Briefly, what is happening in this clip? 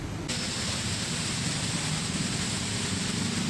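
Steady rush of rain.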